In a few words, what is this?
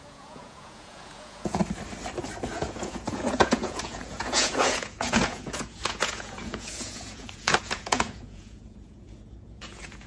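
packaging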